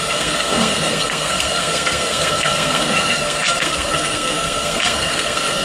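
Light clicks and taps as a bronze feed nut and a steel feed screw are handled: a few scattered clicks, the sharpest a quick pair about three and a half seconds in and another about five seconds in. Under them is a steady room hum with a faint whine.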